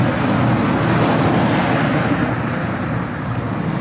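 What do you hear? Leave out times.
Surf washing ashore.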